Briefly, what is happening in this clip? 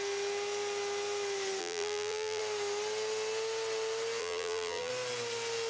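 A die grinder with a small wheel grinding paint off the steel lid of an ammo can down to bare metal.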